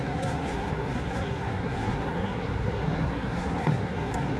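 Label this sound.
outdoor ambience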